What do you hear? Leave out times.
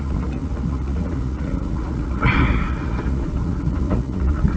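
UAZ 2206 van's engine running as it drives over a rough dirt track.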